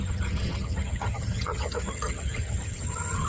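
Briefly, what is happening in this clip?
Summer countryside ambience: a steady high-pitched insect drone throughout.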